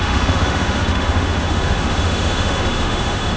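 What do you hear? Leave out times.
Night street ambience: a steady low rumble of road traffic.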